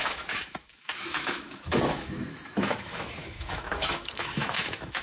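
Irregular footsteps with small knocks and clicks, sharpest right at the start and about two seconds in.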